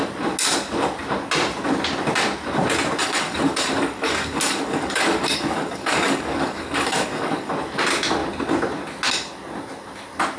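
Beko WTK104121W washing machine drum turning with the load tumbling inside, making irregular clunks and clatters, several a second. The knocking dies away about ten seconds in as the drum stops.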